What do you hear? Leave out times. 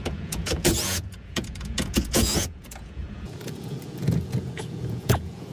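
Hand tools clicking and clinking on metal while the steering-column bracket bolts are worked loose.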